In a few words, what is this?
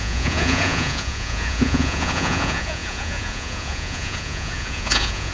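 vehicle engine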